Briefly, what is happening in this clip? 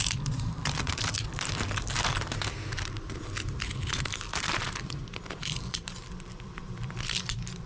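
Hand-held metal nippers snapping small chunks off a hard white block.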